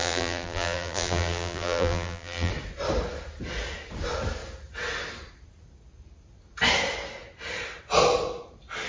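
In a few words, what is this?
breathing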